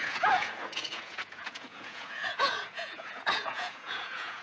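Steady rain hissing, with a person's short, wavering cries breaking in three or four times.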